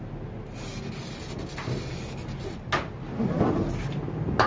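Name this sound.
spray can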